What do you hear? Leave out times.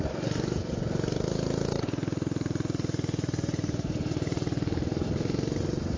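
Mini bike's small single-cylinder engine running under throttle while riding.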